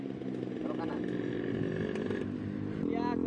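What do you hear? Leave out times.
A motorcycle engine running, its pitch rising and falling as it is revved.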